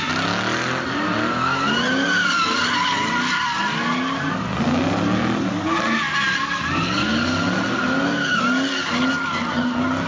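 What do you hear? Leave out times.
Cars doing burnouts and donuts: tyres squealing with a wavering pitch over engines revving up and down in repeated surges.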